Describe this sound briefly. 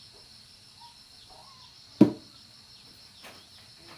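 Steady, high-pitched chorus of insects, broken by three sharp knocks.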